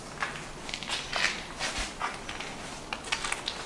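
Footsteps on a floor strewn with grit and debris: an irregular run of short scuffs and crunches.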